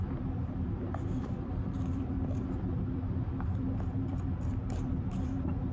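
Metal spoon scooping and scraping through powdery cornstarch in a glass bowl, giving short crisp crunches at irregular moments, several in quick succession about four and a half seconds in. A steady low hum runs underneath.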